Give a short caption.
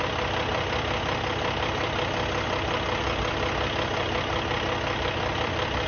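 Underfloor diesel generator engine of a KiHa 183 series diesel railcar running steadily, heard close to the engine and its turbocharger. The engine is making electricity for the train's onboard power.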